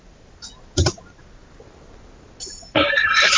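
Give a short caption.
Computer mouse clicking.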